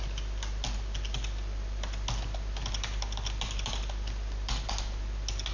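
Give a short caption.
Computer keyboard being typed on in short bursts of keystrokes, with a few single louder clicks between the bursts. A steady low hum runs underneath.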